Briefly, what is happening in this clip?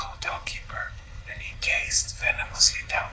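Whispered narration: one voice whispering in a steady run of phrases, over a faint steady low background noise.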